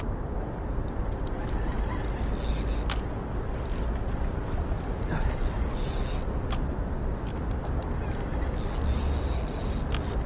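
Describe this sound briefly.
Wind buffeting the camera microphone: a steady low rumble that swells and eases unevenly, with a few sharp clicks here and there.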